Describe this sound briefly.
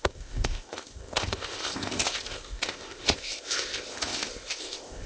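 Rustling with irregular sharp snaps and crackles, as young bamboo shoots are broken off among dry bamboo litter.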